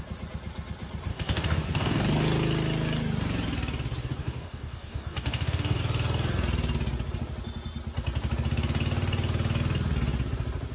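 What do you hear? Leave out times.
Small motorcycle engine heard from the pillion seat, running through the gears. Its note swells and eases off several times as the bike speeds up and slows down.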